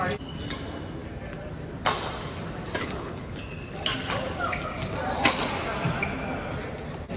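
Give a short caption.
Badminton rackets striking a shuttlecock during a doubles rally.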